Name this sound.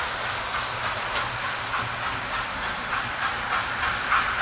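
model train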